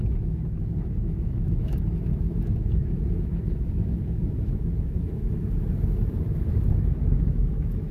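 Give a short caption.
Toyota Camry's cabin on a gravel road: steady low road and tyre rumble with a few short clicks, carrying the drone of a wheel bearing that the driver thinks needs replacing.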